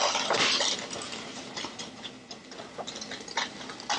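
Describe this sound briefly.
Scissors cutting a circle out of orange paper: irregular runs of snips and paper crackle in short bursts.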